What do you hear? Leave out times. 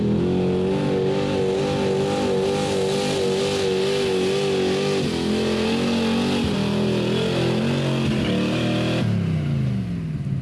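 A 1985 Chevrolet pickup's 5.7-litre stock gas V8 runs at high revs under heavy load while it pulls a weighted sled through dirt, its pitch wavering slightly.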